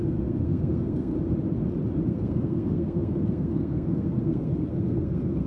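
Steady low rumble of a passenger aircraft's cabin in flight: engine and airflow noise heard from inside the cabin, with no separate events.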